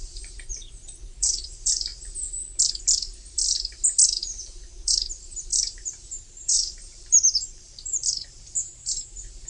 Lithuania, Utena, birds in winter
some birdie caught on the way
15 December 2010